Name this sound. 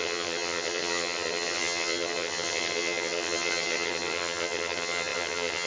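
belt sander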